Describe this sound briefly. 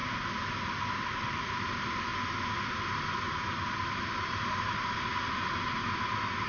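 Steady turbine whine and hiss of the parked Antonov An-124-100's auxiliary power unit running before engine start, with a constant high tone over a dense rushing noise.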